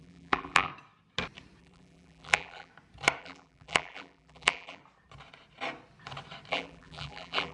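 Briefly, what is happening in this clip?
A kitchen knife chopping red bell pepper on a wooden cutting board.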